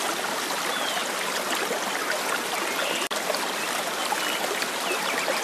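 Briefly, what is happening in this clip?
Shallow rocky creek running steadily, its water spilling over stones in a small riffle into a pool.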